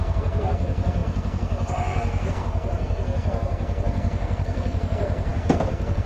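Kawasaki Ninja 250 (2018) parallel-twin engine idling steadily, heard close up from the bike. The abnormal noise the dealer repaired is no longer there.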